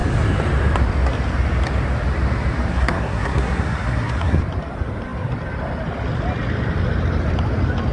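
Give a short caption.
Steady road traffic noise with a deep rumble, heard outdoors by the sea.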